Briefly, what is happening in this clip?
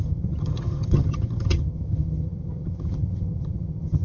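Handling noises as someone reaches into a car's back seat to cover a purse: rustling with scattered clicks and knocks.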